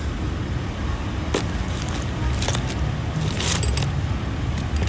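Brief rustles and light clicks of items being handled inside a soft fabric tool bag, three short ones about a second apart near the middle, over a steady low rumble.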